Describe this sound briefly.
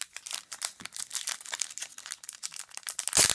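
Clear plastic bag crinkling and rustling as a stack of trading cards is handled and worked out of it.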